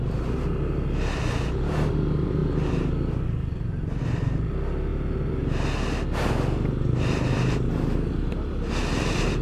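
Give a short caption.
Yamaha Aerox scooter's single-cylinder engine running steadily as it is ridden along the road, its pitch shifting a little with the throttle.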